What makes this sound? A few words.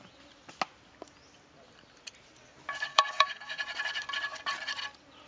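chopsticks on pan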